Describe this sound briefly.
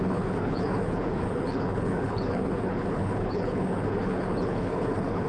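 Nissan Frontier pickup engines running as the trucks wade through a flooded trail, with water washing around them.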